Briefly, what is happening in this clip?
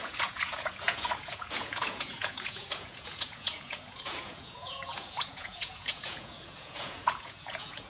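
Water splashing and dripping in a plastic basin as a baby monkey moves about in it.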